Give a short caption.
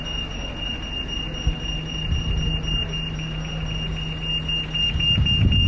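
A continuous, steady high-pitched tone like an alarm sounds over outdoor background noise.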